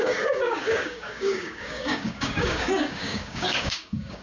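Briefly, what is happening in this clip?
Boys roughhousing: a few sharp smacks among scuffling, with wordless shouting and laughter.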